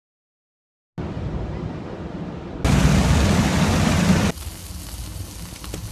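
Plaza fountain jets splashing onto wet pavement: a loud, steady rush of water that starts suddenly about three seconds in and cuts off a second and a half later. Before it a softer hiss, and after it a quieter hiss with a few faint clicks as the montage cuts between clips.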